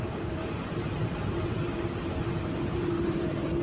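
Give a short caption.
Interior sound of an AM class electric multiple unit under way: a steady rumble of wheels on the rails with a constant hum running through it, and a few faint clicks.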